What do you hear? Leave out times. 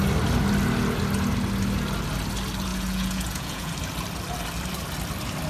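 Water trickling steadily into a garden fish pond, with a low hum underneath.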